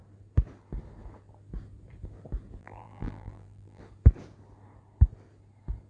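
Fingertip taps on a phone's touchscreen while erasing in a drawing app: about eight dull, irregular taps, roughly one a second, over a low steady hum.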